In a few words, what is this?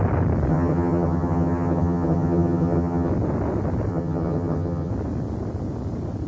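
rumble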